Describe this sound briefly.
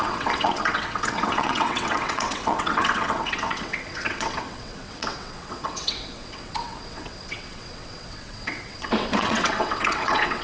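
Silver chloride slurry being poured from a plastic bottle into a coffee filter in a plastic strainer, trickling and splashing with a few drips.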